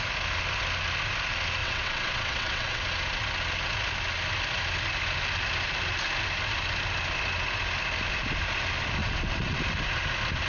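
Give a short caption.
Diesel farm tractors running steadily while pulling mounted reversible mouldboard ploughs, a constant low engine drone.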